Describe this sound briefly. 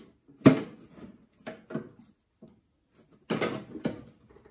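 Wire-feed (MIG) welder laying short beads on thin steel.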